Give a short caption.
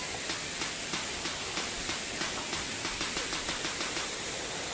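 Steady rushing noise of falling water.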